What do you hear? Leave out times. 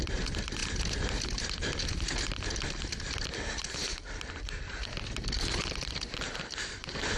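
Downhill mountain bike running fast over a rocky dirt trail: tyres crunching over dirt and stones while the chain and frame rattle in dense, irregular clicks, with wind rumbling on the camera microphone.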